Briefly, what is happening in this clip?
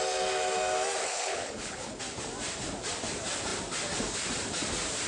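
A steam locomotive's chime whistle blows several notes at once in three blasts.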